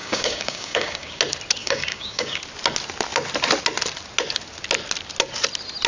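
Buck Punk fixed-blade knife chopping into a dry, dead log, a steady series of sharp strikes at about two a second.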